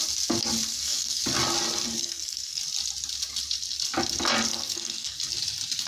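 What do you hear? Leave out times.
Bacon sizzling in a hot grill pan, with scrapes and knocks of a spatula against the pan as the pieces are lifted out.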